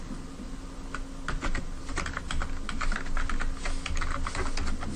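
Computer keyboard being typed on: quick, irregular keystrokes as code is entered, with short pauses between bursts.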